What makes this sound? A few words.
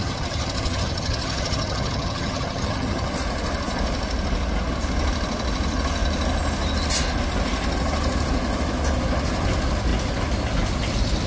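diesel locomotive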